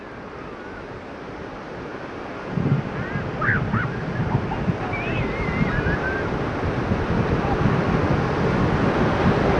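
Ocean surf rushing on a beach, with wind buffeting the microphone; the rush grows steadily louder from about two and a half seconds in.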